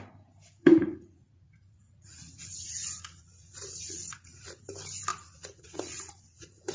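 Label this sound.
pouring sugar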